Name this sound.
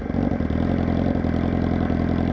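motorcycle exhaust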